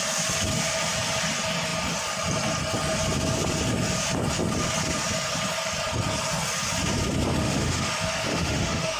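A fishing boat's engine running steadily under the sizzle of food frying in a wide pan of hot oil.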